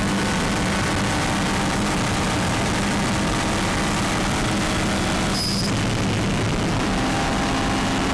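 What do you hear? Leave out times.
Audi R8 LMS GT3 race car's V10 engine, heard loud from inside the cockpit, revving up and accelerating.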